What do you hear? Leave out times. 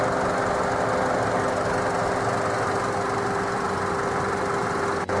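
Honda CR-V engine idling with the hood open, a steady mechanical hum and whir.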